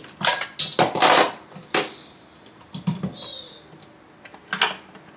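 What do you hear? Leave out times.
Scattered faint clicks and knocks of plastic as the hopper and lid of a Nama J2 cold press juicer are handled and pressed into place.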